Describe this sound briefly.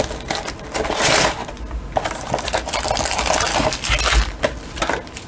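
Plastic wrapping and foil trading-card packs crinkling and rustling in the hands as the packs are taken out of a hobby box, with irregular rustles and a few sharp clicks.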